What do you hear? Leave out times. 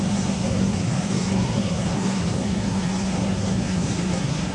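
Boat engine running at a steady pace with a constant low hum while the boat cruises across open water.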